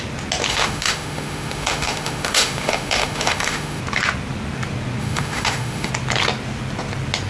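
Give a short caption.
Plastic 2x2x1 puzzle cube being turned by hand: an irregular scatter of light, sharp clicks as its layers snap round.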